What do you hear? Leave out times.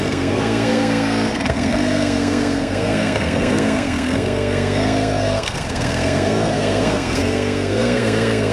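Husqvarna TX 300 two-stroke enduro motorcycle engine revving under hard riding, its pitch rising and falling with the throttle, with a few short drops off the throttle.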